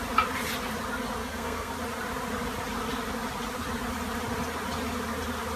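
A swarm of honeybees flying overhead: a steady, dense buzzing hum of many wings.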